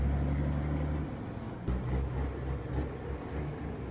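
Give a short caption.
Caterpillar C15 inline-six diesel of an International 9300 truck, heard from inside the cab, pulling away and working up through its 18-speed manual transmission: the engine note climbs, drops at each gear change, and climbs again, over and over.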